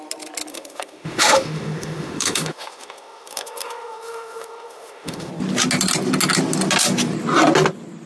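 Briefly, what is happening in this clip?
Handling noises of hand work.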